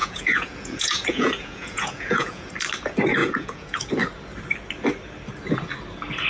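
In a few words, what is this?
mouth noises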